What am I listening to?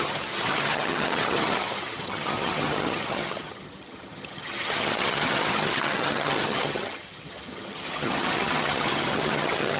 Soundscapes > Nature
Sea waves - Beach
Sea waves crashing on the shore. Recorded with a Zoom H1essential
shore, coast, beach, waves, sea, ocean, seaside